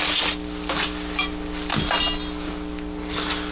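A metal camera cage and its small parts being handled and set down, giving a few light clinks and knocks; the loudest, about two-thirds through, rings briefly. A steady low hum runs underneath.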